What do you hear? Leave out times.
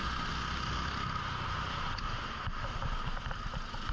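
14 hp rental kart engine running at a steady pitch, with no marked revving up or down.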